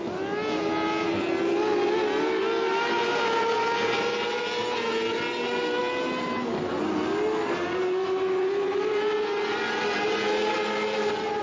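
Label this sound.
race car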